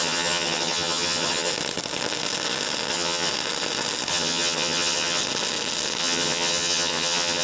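Gasless flux-cored wire welding arc from a MIG welder set to electrode negative polarity, crackling steadily as a bead is run on steel plate, then stopping suddenly when the arc is broken.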